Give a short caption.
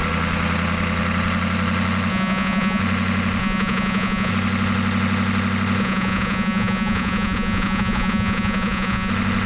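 Ford 6.9 L IDI V8 diesel idling steadily just after starting, on a freshly replaced and bled injection pump.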